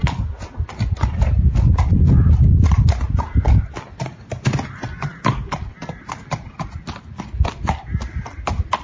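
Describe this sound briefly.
Shod horse's hooves clip-clopping on wet concrete at a trot, a quick, even run of sharp hoof strikes.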